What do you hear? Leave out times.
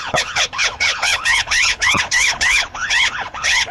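White-browed crake calling.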